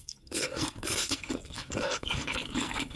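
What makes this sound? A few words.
chewing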